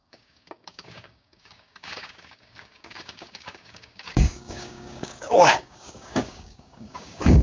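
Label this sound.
concrete mixer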